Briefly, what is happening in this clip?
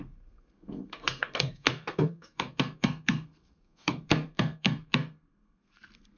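A hammer tapping a bearing and shaft home into a steel chain idler sprocket: two single knocks.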